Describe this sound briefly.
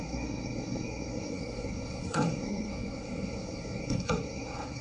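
Crickets chirring steadily and high-pitched in the night background. Over them come several sharp knocks of a fillet knife and fish against a plastic cutting board as a small fish is filleted.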